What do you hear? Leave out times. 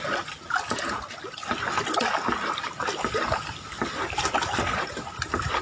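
Water trickling and splashing in and around a small wooden outrigger canoe, with scattered small knocks.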